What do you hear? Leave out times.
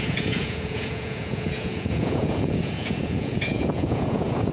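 Electric locomotive-hauled LHB passenger train passing close by at speed.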